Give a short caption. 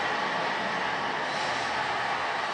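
Loud, steady rushing noise from a video's soundtrack played through a hall's loudspeakers, cutting in suddenly and cutting off just as it ends.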